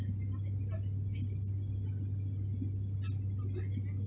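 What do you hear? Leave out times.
ATR 72 turboprop cabin noise in flight: a steady low propeller drone with rushing air noise and a thin, constant high whine above it.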